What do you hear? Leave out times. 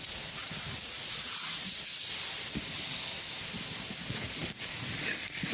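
A steady high hiss of background noise, with faint voices murmuring under it.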